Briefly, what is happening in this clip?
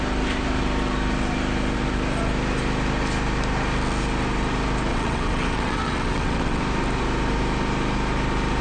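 Steady running drone of a generator engine, holding an even pitch throughout.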